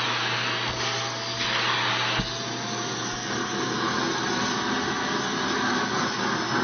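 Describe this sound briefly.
Shark handheld vacuum running with a hose and nozzle attachment, its steady suction noise changing as the nozzle is worked over fabric.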